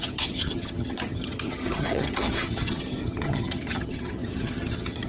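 Small kitchen knife cutting raw chicken tenderloins on a wooden cutting board: scattered light taps and clicks of the blade and handling of the meat and its plastic-wrapped tray, over a steady low hum.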